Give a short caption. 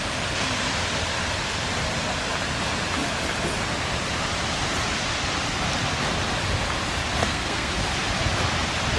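Seljalandsfoss waterfall: the steady, unbroken rush of water plunging into its pool.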